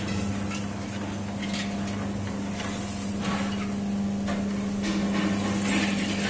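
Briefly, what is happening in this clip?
Rice roasting machine running: a steady motor hum under a continuous rattle and hiss of roasting rice grains sliding and ticking against the stainless-steel drum and tray.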